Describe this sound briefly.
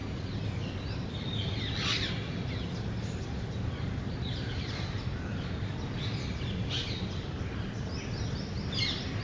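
Birds chirping and calling, with many short high chirps and a few quick runs of notes scattered throughout, over a steady low background rumble.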